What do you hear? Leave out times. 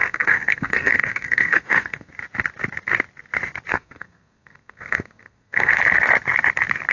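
Foil wrapper of a Pokémon Steam Siege booster pack crinkling as it is torn open and peeled off the cards.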